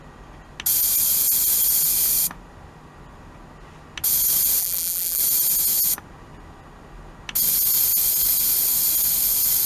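Handheld sonic vibration device pressed against a steel tray holding a jar of water, switching on three times, each for about two seconds. Each run gives a loud high-pitched hiss that starts and stops abruptly.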